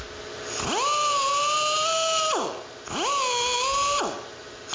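Straight die grinder with a small 3M Roloc abrasive disc, engine-turning an aluminum sheet: it spins up to a high whine, holds steady while the disc grinds one swirl circle, then winds down. This happens twice, and a third run starts near the end.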